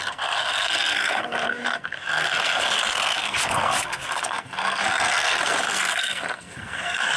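Battery-powered remote-control toy car driving over rough concrete: its small electric motor and plastic gears whir and its tyres scrape. The sound comes in long surges that drop away briefly about one and a half, three and a half and six and a half seconds in.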